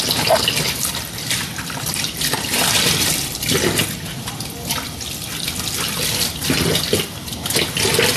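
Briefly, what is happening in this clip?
Laundry being rinsed by hand in a laundry tub under a running tap: water running and splashing as wet clothes are sloshed and squeezed, in irregular surges.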